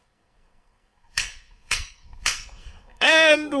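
Three sharp clicks about half a second apart, then a man's voice beginning with a long drawn-out vowel as he starts to speak.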